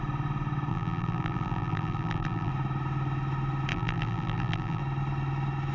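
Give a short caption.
A motor vehicle on the move, its engine running with a steady drone and road noise.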